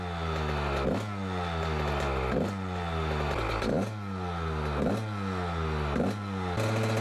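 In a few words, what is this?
motorcycle engine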